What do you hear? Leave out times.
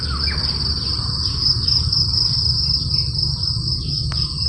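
Insects chirring in a steady, fast-pulsing high drone.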